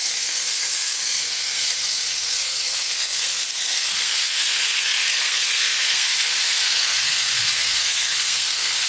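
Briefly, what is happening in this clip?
Yogurt-marinated whole chicken legs frying in a pan of hot oil as they are laid in: a loud, steady sizzle with spattering.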